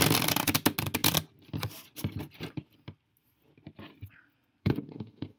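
A deck of playing cards being riffle-shuffled: a fast run of card flicks, then scattered clicks and scrapes as the halves are pushed together and squared, and a second riffle starts near the end.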